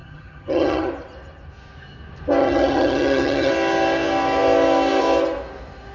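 CSX diesel freight locomotive's multi-chime air horn sounding a short blast about half a second in, then a long blast of about three seconds: the closing short-and-long of the grade-crossing signal. Near the end the locomotive's engine and wheels rumble past, growing louder.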